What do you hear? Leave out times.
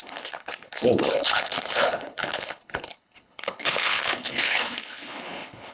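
Foil wrappers of 2020 Panini Optic football card packs crinkling and tearing as they are handled and ripped open by hand, in repeated short bursts.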